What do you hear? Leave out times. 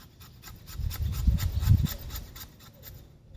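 A knife's 90-degree spine is scraped along a wooden stick in quick repeated strokes, rasping off fine tinder shavings.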